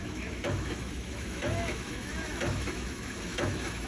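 Hydraulic ram water pump cycling: four sharp clacks about a second apart as its waste valve snaps shut. Each clack is the water-hammer shock that drives water up into the pump's air dome.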